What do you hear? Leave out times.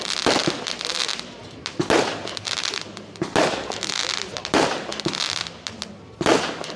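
Fireworks display.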